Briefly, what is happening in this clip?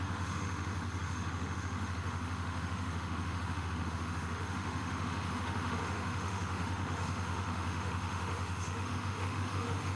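Komatsu bulldozer's diesel engine running steadily under load, a constant low drone with mechanical noise over it.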